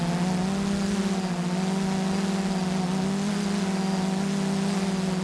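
Multirotor drone's electric motors and propellers humming steadily, heard from the camera riding on it, the pitch wavering slightly as the throttle shifts.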